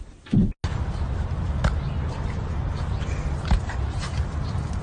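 A single loud thump as a cat lands from a leap. Then comes a steady low rumble with three dull thuds about a second and a half apart.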